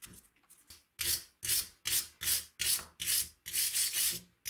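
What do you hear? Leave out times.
Rusted steel pliers clamped in a vise being scraped by hand to remove rust.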